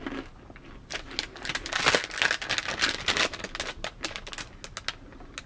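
Crinkly plastic snack bag being handled and squeezed. It crackles densely from about a second in, then thins to scattered crinkles.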